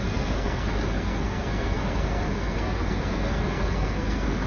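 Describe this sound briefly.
Fire engine's motor running steadily with a low rumble.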